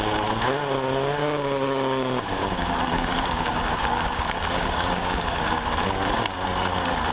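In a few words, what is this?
motorcycle engine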